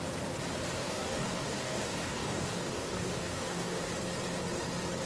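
Kubota DC-105X rice combine harvester running steadily with a loud, even engine drone.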